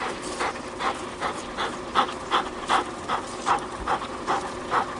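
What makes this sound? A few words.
dog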